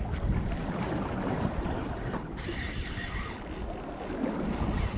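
Shimano Saragosa 5000 spinning reel under load: the drag starts buzzing about two and a half seconds in and keeps going for about three seconds as line is pulled off. Underneath are wind and water lapping on rocks.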